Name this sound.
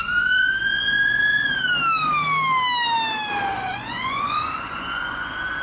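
police siren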